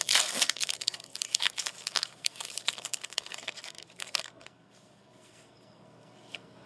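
Foil trading-card pack wrapper being torn open and crinkled for about four and a half seconds, then a few light clicks as the cards inside are handled and flicked through.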